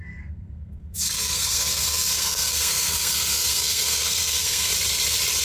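Biryani masala powder hitting hot ghee in a steel pot and sizzling. It starts suddenly as a loud hiss about a second in and holds steady.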